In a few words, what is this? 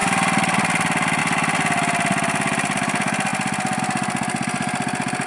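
tractor engine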